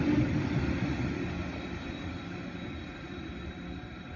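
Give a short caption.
Loaded bauxite hopper wagons rolling past close by: a steady heavy rumble with frequent sharp wheel clacks.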